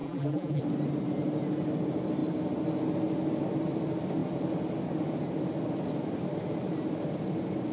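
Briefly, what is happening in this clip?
A Jaguar driving at a steady speed: a continuous engine drone with road and tyre noise.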